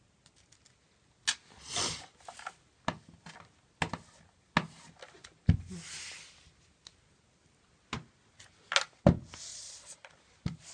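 A handheld iron is set down with knocks and pushed along a pre-glued silk border strip on a paper painting, giving about one-second scraping rustles, with separate clicks and paper handling in between. The heat presses the silk border onto its glue layer.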